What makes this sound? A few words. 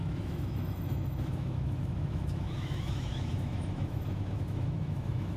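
vehicle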